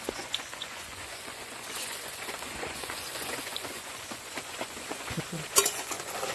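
Jute-leaf pakoras frying in hot oil in an aluminium kadai: a steady crackling sizzle. A sharp metallic clink comes about five and a half seconds in as a metal spatula strikes the pan.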